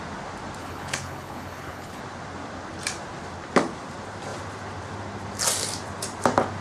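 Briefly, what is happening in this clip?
Hot glue gun being worked on a small tube part.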